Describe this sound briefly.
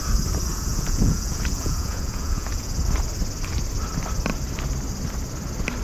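Footsteps on an asphalt street close to the microphone, irregular soft thuds, over a steady high-pitched drone of summer cicadas.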